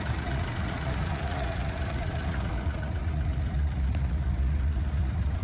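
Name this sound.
truck engine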